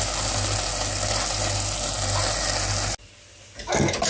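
Steady low hum with a faint hiss from the kitchen around a pot cooking on a gas stove. It cuts off suddenly about three seconds in, and a light tap follows at the very end.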